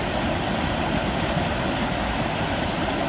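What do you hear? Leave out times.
Forest stream rushing over boulders, a steady rush of water whose tone shifts abruptly several times.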